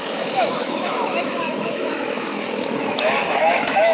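Several quarter midget race cars' small Honda engines buzzing together as they lap the oval, a steady engine drone with spectators' voices faintly mixed in.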